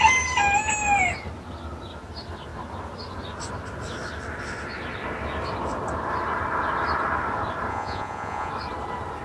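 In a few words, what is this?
rooster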